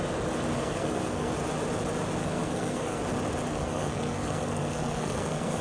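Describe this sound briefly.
Motorcycle engines in a large group ride, heard at a rider's helmet: the rider's own Honda CBR600F and the bikes around it running, with revs rising and falling.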